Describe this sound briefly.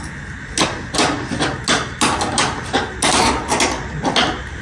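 Metal clinks and irregular clicks of a hand wrench turning and tightening a bolt that fixes a pipe rail to its metal bracket.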